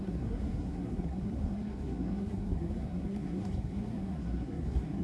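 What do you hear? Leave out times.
Cabin noise of a Boeing 737-700 on the ground: its CFM56 jet engines and the airframe give a steady low rumble with a constant hum as the airliner taxis.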